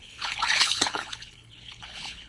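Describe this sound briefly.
Shallow stream water splashing and sloshing as it is worked by hand.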